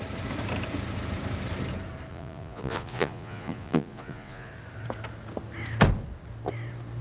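Car engine running with a steady low hum under street noise, with scattered clicks and knocks and one loud thump about six seconds in.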